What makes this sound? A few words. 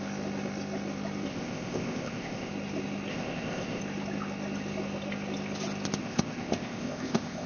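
aquarium pump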